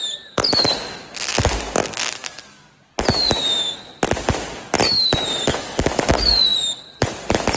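An 88-shot firework cake firing shot after shot, roughly one a second. Each shell goes up with a short falling whistle and breaks with sharp bangs and crackling. There is a brief lull about two and a half seconds in.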